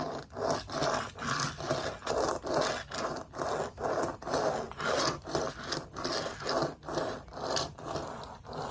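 A plush toy with a small plastic toy under it being scraped back and forth across a floor, in a steady rhythm of about three strokes a second.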